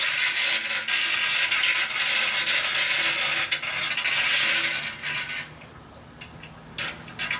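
Electric drill spinning a scrap oil pump with a welded-on shaft, pre-lubing a Cummins diesel engine by pushing oil up to the rockers. The drill runs steadily and stops about five seconds in, followed by a few light metallic clicks near the end.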